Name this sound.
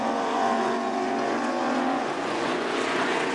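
race car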